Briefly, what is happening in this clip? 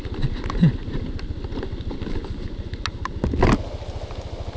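Motorcycle engine running with a steady low throb, likely idling.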